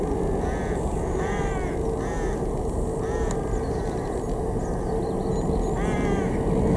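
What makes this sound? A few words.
bird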